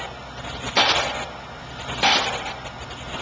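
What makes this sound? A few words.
pile driver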